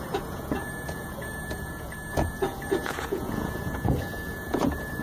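Clicks and knocks from the automatic gear selector of a 2015 Mitsubishi Mirage as it is handled, several times a second or so apart, over a steady low hum inside the car. A faint high tone keeps cutting in and out behind them.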